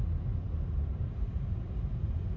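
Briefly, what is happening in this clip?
Steady low rumble inside a car's cabin, the drone of the vehicle heard through its body and windows.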